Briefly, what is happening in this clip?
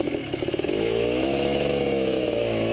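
Dirt bike engine running under load on a trail, its pitch rising and falling constantly with throttle and gear changes.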